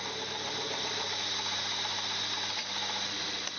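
Milling machine running steadily with an end mill taking a cut across the face of a small workpiece in the vise: an even motor hum with a thin high whine above it.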